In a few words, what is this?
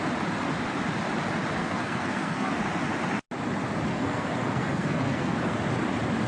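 creek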